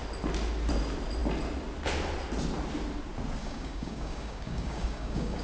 Maribor, Slovenia, Koroška c. - Stairway walk, exiting the house
A short stairway walk on Koroška street. Handheld stereo recording (Zoom H4).